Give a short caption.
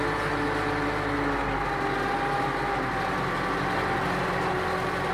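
Tractor engine running steadily under load, heard from inside the cab, while the tractor drives along the field pulling its sprayer.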